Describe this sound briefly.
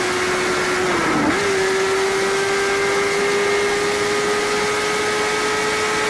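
Kawasaki sport bike engine running at high revs at full autobahn speed, under heavy wind rush.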